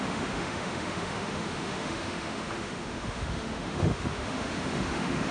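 Open-water ocean waves making a steady rushing surf noise, with a brief low thump about three and a half seconds in.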